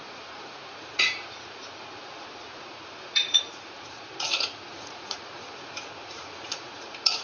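Steel spoon clinking against a stainless-steel mixing bowl while stirring dry semolina with chopped vegetables and salt: several sharp, separate clinks at irregular intervals, about a second apart.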